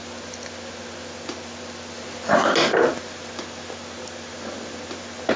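Small handling sounds in a quiet room: a brief cluster of clicks and scrapes about three seconds in, and one sharp click near the end, as a hooked hobby pick and a small vinyl sticker are handled on a wooden desk.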